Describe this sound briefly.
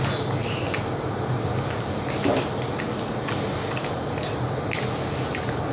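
Chewing and biting food, with scattered small clicks and crackles, over a steady low hum.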